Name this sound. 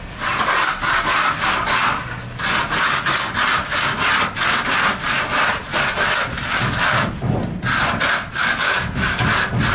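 hand tools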